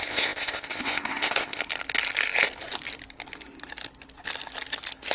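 Foil wrapper of a Topps baseball card pack being torn open and crinkled by hand: a continuous crackling rustle, loudest near the start and again just before the end.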